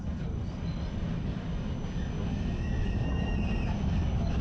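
A Vienna street tram heard from inside the car, its low rumble on the rails growing steadily louder as it pulls away and picks up speed, with a faint high whine partway through.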